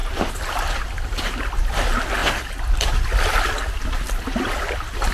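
Small waves lapping gently at a sandy shore, with a steady low rumble underneath and a single sharp click about two and a half seconds in.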